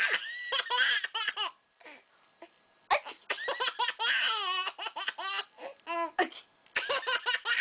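A ten-month-old baby laughing in several runs of high-pitched giggles, with short pauses between them.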